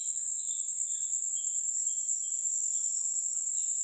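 A steady, faint high-pitched whine with soft, irregular chirps under it, and no speech.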